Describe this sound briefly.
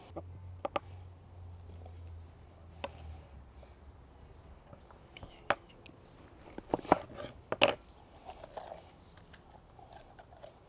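Kitchen knife chopping red and green bell peppers on a wooden cutting board: quick clusters of sharp knocks of the blade on the board with the crunch of the pepper flesh, in bursts separated by pauses.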